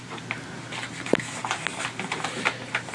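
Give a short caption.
Gift paper crinkling and tearing in a child's hands: scattered soft crackles.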